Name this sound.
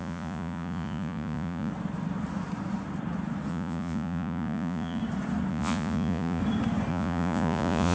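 traffic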